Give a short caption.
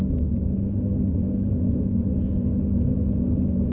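Steady low rumble of a tyre rolling over asphalt, with wind noise on the camera microphone.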